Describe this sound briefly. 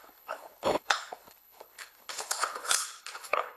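Plastic sliders and cups of a wooden dog puzzle board being nudged by a Shiba Inu's nose and paws.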